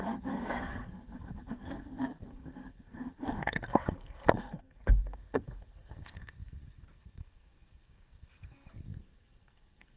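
Bathwater sloshing and gurgling around a camera moved through and below the surface of a filled tub, busiest in the first half. There is a loud low thump about five seconds in.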